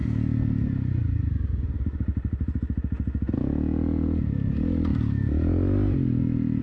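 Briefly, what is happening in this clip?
Honda CRF250 Rally's single-cylinder four-stroke engine, breathing through an FMF PowerCore 4 exhaust, running under way and revving up and down over and over as the throttle is worked on a dirt trail, with knocks and rattles from the bike over rough ground.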